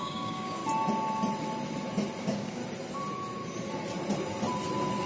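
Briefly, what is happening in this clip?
Passenger train carriages rolling past close by: a steady rumble of steel wheels on the rails, with brief high squeals from the wheels that come and go.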